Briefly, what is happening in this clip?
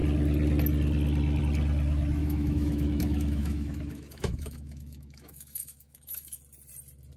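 Dodge Charger SRT 392's 6.4-litre HEMI V8 idling, loud and steady.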